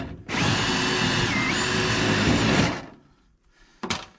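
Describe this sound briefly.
Ryobi cordless drill running against a metal rain gutter: several short bursts.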